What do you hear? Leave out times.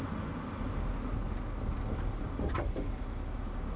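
Car driving along the road, heard from inside the cabin: a steady rumble of engine and tyre noise.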